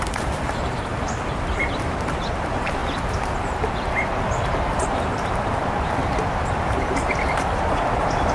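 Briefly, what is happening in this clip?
California quail pecking seed off a wooden picnic table: a loose scatter of quick taps on the boards, with a few short bird chirps.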